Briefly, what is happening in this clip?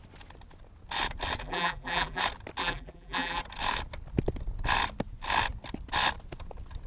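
A ratchet clicking in quick runs of rapid clicks, several short bursts one after another.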